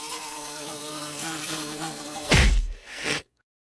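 Mini quadcopter drone's propellers giving a steady, insect-like buzz, then a loud thump about two and a half seconds in and a second shorter noise before the sound cuts off.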